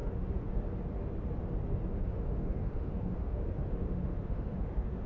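Sound-designed hyperspace ambience for a Venator-class star destroyer's bridge: a steady low rumble with a faint, even hum underneath.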